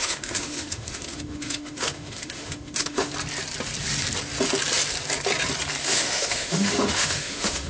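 Aluminium foil crinkling and crackling as it is folded and pressed by hand around a whole fish in a roasting pan, a continuous run of sharp little crackles.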